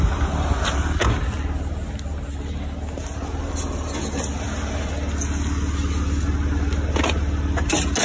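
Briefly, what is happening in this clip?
Scrap metal being handled and loaded into a trailer, giving scattered sharp knocks and clanks over a steady low engine rumble.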